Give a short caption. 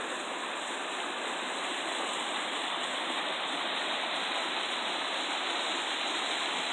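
A shallow rocky stream flowing over stones, a steady rush of water.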